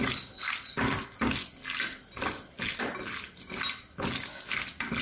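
A hand squeezing and kneading boneless chicken pieces in a wet chili marinade in a glass bowl: soft, irregular squelches, several a second.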